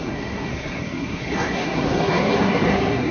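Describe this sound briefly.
Trumpf TruBend 3180 hydraulic CNC press brake running: a steady machine hum with a faint high whine.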